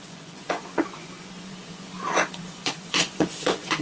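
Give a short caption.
Quick taps of a flat paint brush dabbing acrylic paint through a plastic stencil onto a board-book page, in two runs of rapid taps.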